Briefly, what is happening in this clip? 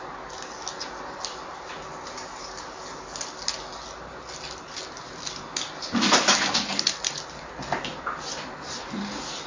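Scissors snipping dry corn husk, with light scattered clicks and the rustle of husk and cotton fabric being handled.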